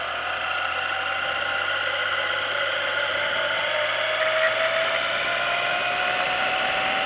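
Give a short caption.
Motorcycle engine running under light throttle.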